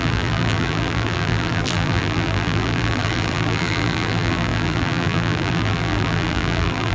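Steady low mechanical hum with hiss, with two small clicks about a second apart early on, the second one louder.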